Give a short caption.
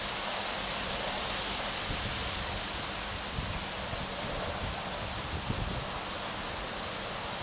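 Steady outdoor background hiss, with wind buffeting the microphone in several brief low rumbles.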